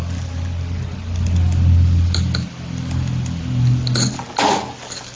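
A low hum that swells and fades for most of the stretch, with a couple of light clicks and then one sharp click about four and a half seconds in, typical of computer mouse and desk handling noise picked up by a computer microphone.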